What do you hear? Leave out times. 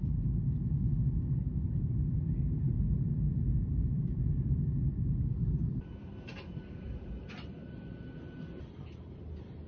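Passenger jet cabin noise heard at a window seat: a loud, steady low rumble of engines and airflow as the airliner lands and taxis.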